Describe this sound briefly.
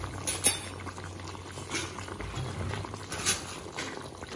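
Chicken bubbling in its own juices and oil in a large metal wok.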